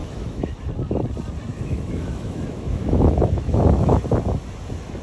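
Wind buffeting a phone's microphone in uneven gusts, strongest a little past the middle, over the wash of surf on a beach.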